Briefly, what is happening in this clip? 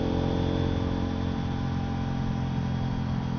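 CFMOTO Ibex 800T's parallel-twin engine running under way through a Leo Vince slip-on exhaust with its baffle removed.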